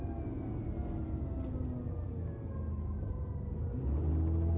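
Double-decker bus engine and transmission heard from inside the passenger saloon, the pitch falling as the bus eases off. About four seconds in, the engine pulls harder: a louder, deeper drone comes in and the pitch starts to rise as the bus accelerates.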